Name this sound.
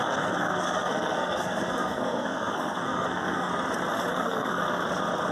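vehicle engine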